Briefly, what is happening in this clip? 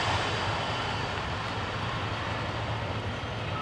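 A Boeing 727-200's three Pratt & Whitney JT8D turbofans pass low on landing approach.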